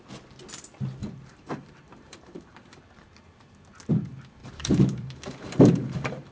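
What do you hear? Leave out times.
Footsteps scuffing and crunching irregularly over a debris-strewn floor.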